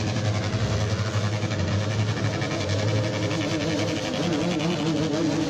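Many motorcycle engines running together at idle and low speed, a steady mechanical drone. The sound drops out briefly just after the start.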